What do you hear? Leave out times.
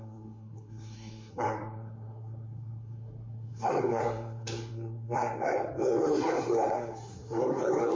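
Shelter dogs barking in overlapping bursts.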